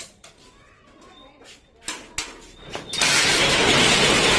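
Metal rolling shop shutter being pulled down: a few knocks, then about three seconds in a loud, continuous rattling of the metal slats begins.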